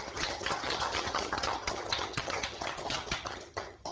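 A small audience applauding, a dense patter of hand claps that dies away near the end.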